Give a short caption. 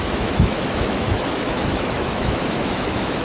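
Steady rushing of a waterfall, growing gradually louder, with a few small clicks and knocks over it.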